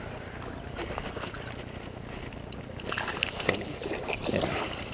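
Rustling of tall grass and reeds as someone pushes through shoreline vegetation, with a few soft knocks a little past halfway.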